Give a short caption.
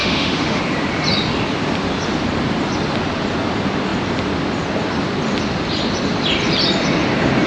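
Outdoor city ambience: a steady low city rumble under frequent short bird chirps from the street trees.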